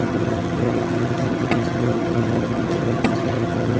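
Sciton IPL system running with a steady machine hum, and two or three sharp clicks about a second and a half apart as the handpiece fires its light pulses over the skin.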